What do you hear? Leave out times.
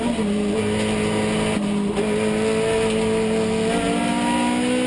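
Toyota AE86 race car's four-cylinder engine heard from inside the cabin, revving up hard through the gears.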